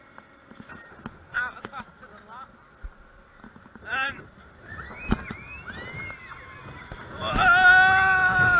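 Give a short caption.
Voices and clacks on a mine-train roller coaster.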